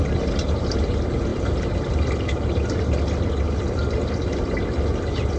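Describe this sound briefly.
Small tiered garden fountain trickling steadily.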